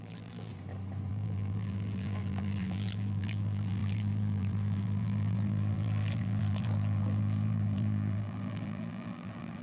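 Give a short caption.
Hands sloshing and splashing in shallow muddy water among wet rice straw.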